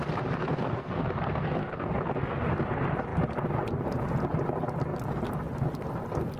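Heavy rain pouring down, with close drops pattering sharply and a deep low rumble under it. About seven seconds in the sound drops off abruptly to a much lighter rain.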